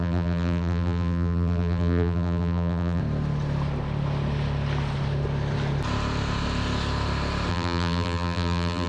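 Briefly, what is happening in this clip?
Outboard motor of a Solo Skiff running steadily under way, with water rushing along the hull.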